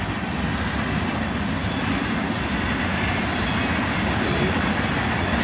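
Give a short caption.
Freight train rolling past, a steady rumbling roar of its cars on the rails.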